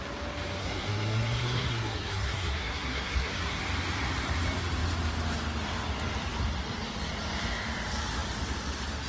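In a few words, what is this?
tram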